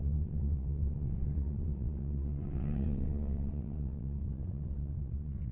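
Car driving on a paved road, heard from inside the cabin: a steady low engine and road rumble. A sharp click right at the start.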